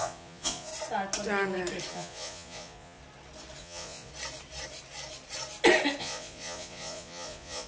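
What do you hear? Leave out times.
Spatula stirring and scraping thick masala paste around a hot kadai.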